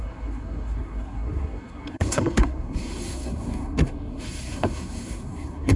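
A handful of sharp knocks and taps of hands and dough on a stone worktop while a long rope of dough is handled, about five in all with the loudest about two and a half seconds in, over a faint steady low rumble.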